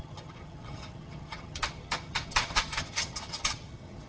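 Threaded steel fixturing riser and its locking nut being turned by hand in a hole in the side of a steel welding table: a quick run of about ten light clicks over about two seconds, starting near the middle.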